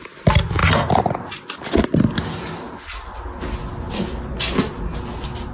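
A handful of sharp knocks and clatters from objects being handled, loudest in a pair about two seconds in, followed by faint rustling.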